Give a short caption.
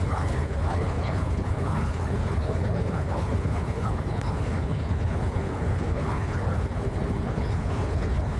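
A boat's engine running steadily with a loud, low drone, heard from on board the moving boat, with people talking over it.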